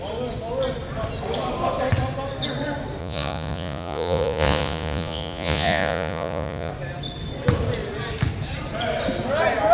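Basketball bouncing on a hardwood court with sneakers squeaking and players calling out, in a large gym.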